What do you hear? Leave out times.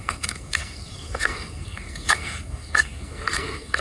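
Folding knife blade carving a forked wooden stick.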